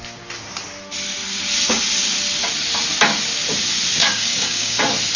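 Beech wood chips put on glowing charcoal through a grill grate: a sudden loud, steady hiss starts about half a second in, with sharp crackles and clicks scattered through it.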